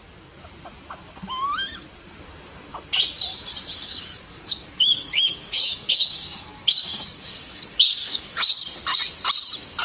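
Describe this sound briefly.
Infant macaque screaming in distress: a few short chirps and rising whimpers.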